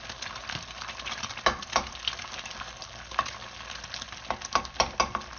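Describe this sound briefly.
Eggs frying in hot oil in a nonstick pan, a steady sizzle dense with sharp crackles and pops.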